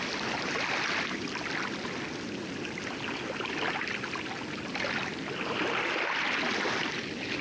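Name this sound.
rowboat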